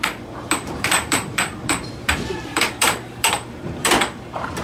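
Air hockey rally: a quick, irregular run of sharp clacks, about a dozen, as the mallets strike the puck and it bangs off the table's rails.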